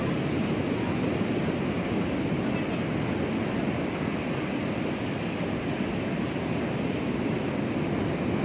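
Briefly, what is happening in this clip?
Steady rush of ocean surf breaking on the beach, mixed with wind.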